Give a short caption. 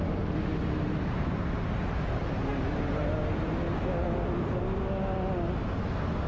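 A man singing as he rides a motorcycle.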